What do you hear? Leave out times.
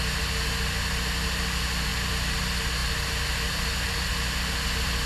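Single-engine light aircraft's engine and propeller running steadily in cruise flight, a constant drone with air rushing past, without change in pitch or level.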